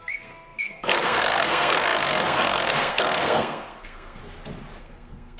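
Cordless impact wrench on a subframe mounting stud of a car body: a few short trigger blips, then a loud run of rapid hammering that lasts about two and a half seconds and stops.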